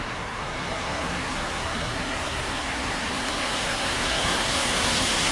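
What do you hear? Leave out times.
Street traffic noise: a car passing on the road.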